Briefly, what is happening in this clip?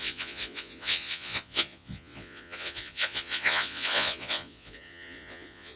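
A hockey card pack's foil wrapper being torn open and crinkled by hand.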